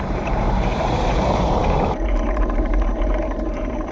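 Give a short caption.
Riding noise from a mountain bike rolling along a concrete road.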